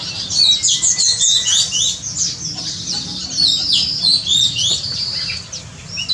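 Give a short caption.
A group of small songbirds twittering with many quick, high chirps and short trills.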